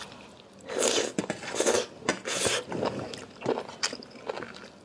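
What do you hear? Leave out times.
Close-up eating sounds of enoki mushrooms in chili sauce: chewing.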